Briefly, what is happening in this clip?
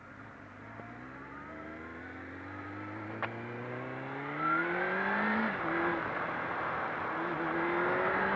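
Onboard sound of a Suzuki GSX-R 750 streetfighter's inline-four engine accelerating.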